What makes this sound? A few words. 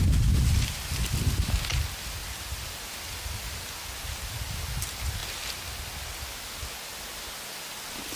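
outdoor ambience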